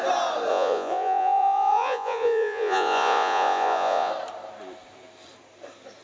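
A large crowd chanting a slogan in unison. There is one long, drawn-out shouted call from about one to three seconds in, rising in pitch near its end, then a wash of many voices that dies away about five seconds in.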